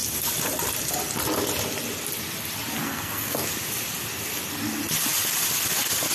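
Hot olive oil in a wok crackling faintly with scattered small pops, then a sudden louder, steady sizzle from about four and a half seconds in as sliced onions fry.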